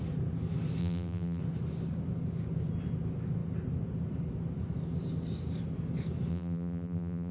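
A small comb raked through a Bernese mountain dog's thick fur: several scratchy strokes, over a steady low hum.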